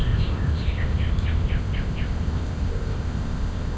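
A small songbird singing a quick run of about six falling notes about a second in, with a few other scattered chirps, over a low steady rumble.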